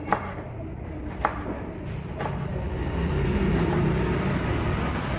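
Chef's knife slicing lemongrass on a wooden cutting board, a sharp tap about once a second as the blade meets the board. Under it a low rumbling noise swells and fades in the middle.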